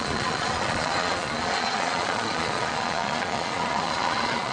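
Rebuilt Bulleid West Country class steam locomotive 34046 Braunton moving slowly off, with a steady hiss of steam.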